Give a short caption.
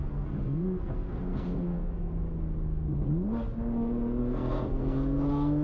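BMW M4's twin-turbo inline-six through a straight-piped exhaust with a small performance muffler, driven hard through the gears: the engine note climbs steadily in each gear and changes abruptly at several gear changes, one with a quick upward rev blip.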